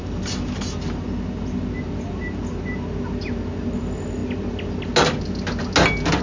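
Two sharp knocks about a second apart near the end as crockery, a porcelain jug and a bowl, is set down on a metal worktop beside a gas stove, over a steady low hum.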